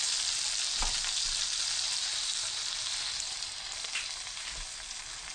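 Hot fat and juices sizzling in the roasting pan under a freshly roasted turkey: a steady hiss that slowly fades, with a single knock about a second in.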